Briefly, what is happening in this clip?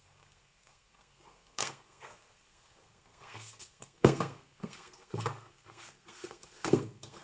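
A leather bag being handled and shifted about on a cutting mat.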